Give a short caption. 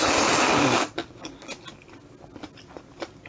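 Close-miked eating of spicy stir-fried squid and udon noodles.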